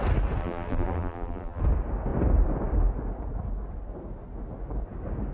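A deep rolling rumble over a hissing wash, like thunder, that swells a few times in the first half and then slowly fades.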